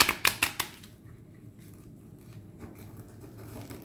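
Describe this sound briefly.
A deck of oracle cards being shuffled by hand.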